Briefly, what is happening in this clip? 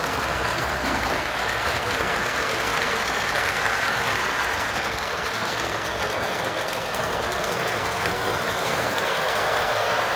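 Model trains running steadily around the layout: a continuous rolling rattle of metal wheels on the track.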